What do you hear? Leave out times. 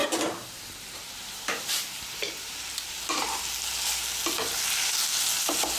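Bottle gourd peels and potatoes sizzling in oil in a wok, with a spatula stirring and knocking against the pan several times.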